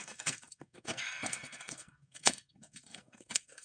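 Parcel wrapping being torn and crinkled open by hand, in irregular rustling bursts, with a sharp snap about two and a half seconds in as the loudest sound and another about a second later.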